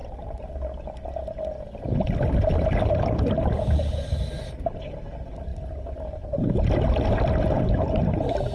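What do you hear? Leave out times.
Scuba diver breathing through a regulator underwater.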